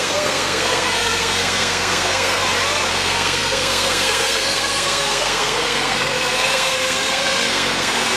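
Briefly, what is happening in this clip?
Several 1/8-scale RC truggies racing together, their motors revving up and down continuously as they go round the track, with people's voices in the background.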